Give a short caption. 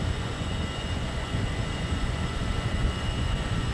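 Loud, steady in-flight noise of a CH-53E Super Stallion helicopter heard from inside.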